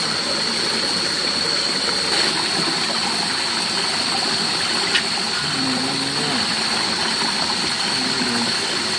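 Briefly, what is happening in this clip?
Steady rush of a small forest stream's running water, with a steady high-pitched drone of night insects over it and a few small knocks.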